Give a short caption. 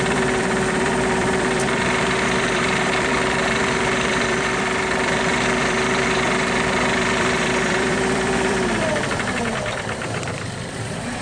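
Kubota U-30 mini excavator's diesel engine running at a steady speed.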